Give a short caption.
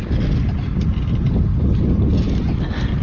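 Steady wind rumbling on the microphone over water noise around a small boat at sea.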